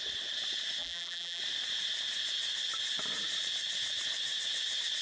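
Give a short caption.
A steady, high-pitched insect chorus ringing at two fixed pitches. Beneath it are faint knocks and scrapes of a metal ladle in a wok.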